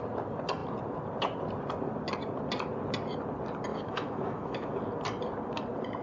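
Eating sounds: small, irregular clicks and taps, a couple of them sharper about a second and a second in, over a steady low background hum.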